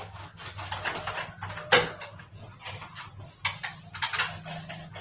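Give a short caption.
Irregular small clicks and rustles indoors.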